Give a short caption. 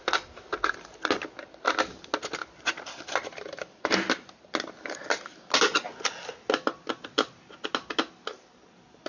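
Irregular clicks, taps and light plastic crinkling from hands handling a small plastic toy and its plastic packaging.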